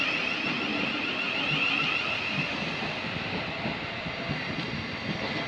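Thameslink Class 700 electric multiple unit moving slowly along the platform: steady rolling noise with a high whine running through it.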